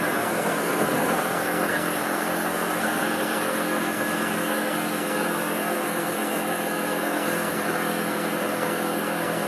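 125cc motorcycle engine running at a steady cruising speed, its note holding even with no gear changes or revving, under a constant hiss.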